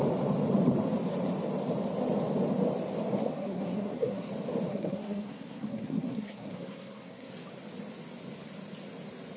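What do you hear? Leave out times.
Thunder from a squall-line thunderstorm.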